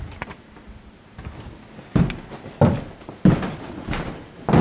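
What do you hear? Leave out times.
Irregular knocks and thuds of footsteps on bare wooden floorboards in a small cabin room, with scuffing and knocking of handled fittings; some knocks are sharp and loud.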